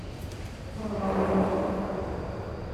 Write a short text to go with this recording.
Se escucha los grillos, personas hablando, el sonido de bus y moto, el sonido de cosas siendo arrastradas.